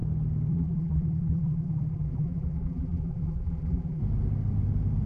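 Holden SS ute's cammed 5.7-litre V8 with a 3-inch exhaust cruising at steady highway speed, heard from inside the cabin as a steady low exhaust drone with road noise.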